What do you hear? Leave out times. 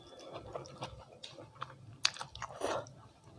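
Close-miked eating with the hand: fingers mixing and squishing rice with dal and vegetables on a steel plate, and chewing with crunchy bites, heard as many sharp clicks and crunches with a few longer, louder noises.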